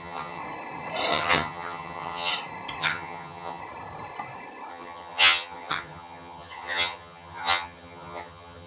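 Metal putty knives scraping and clinking while wall putty is loaded and spread on a wall: about a dozen short, sharp scrapes and taps at irregular intervals, the loudest about five seconds in.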